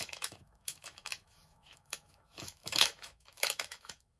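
Plastic resealable pouch of wax melts crinkling and crackling as it is handled and pulled open, in several short clusters of sharp crackles, the loudest about three seconds in.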